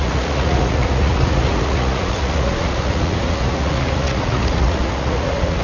福文村, Chihshang Township - Near the station
Near the station, Train arrival and departure, Very hot weather
Zoom H2n MS+ XY